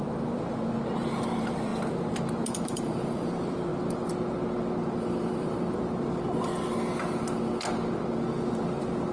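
Ratchet wrench clicking as it turns the camshaft gear bolts on an engine's gear train: a quick run of clicks about two seconds in, a few single clicks later and a sharper one near the end, over a steady background hum.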